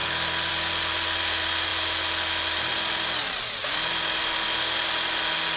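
Cordless drill with a 5 mm bit drilling through a carbon-fibre speargun barrel, its motor whining steadily. A little past halfway the motor slows, dropping in pitch, then speeds up again, and it stops abruptly just before the end.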